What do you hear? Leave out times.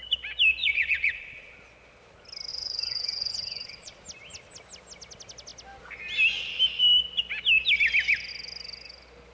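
Songbirds singing: chirps, quick trills and whistled phrases from more than one bird, coming in short phrases with brief pauses between them.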